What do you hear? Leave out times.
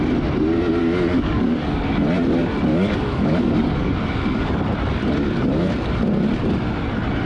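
2018 Husqvarna TX300 two-stroke enduro bike with a Keihin carburettor, ridden hard: the engine's pitch rises and falls over and over as the throttle is opened and closed.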